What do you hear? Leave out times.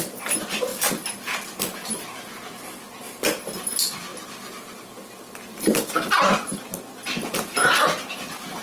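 Yorkshire terriers playing rough with a balloon: short dog cries and growls among many quick knocks and bumps from the balloon and their paws.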